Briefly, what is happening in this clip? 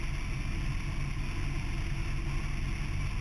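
Motorcycle cruising at steady interstate speed.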